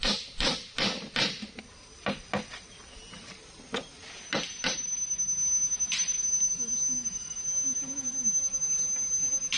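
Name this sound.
hammer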